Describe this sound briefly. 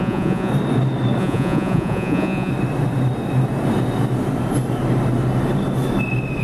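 R142 subway train on the 2 line running past through an underground station: a loud steady rumble of wheels on rail with a low hum from the cars, and high thin wheel squeals that come and go several times.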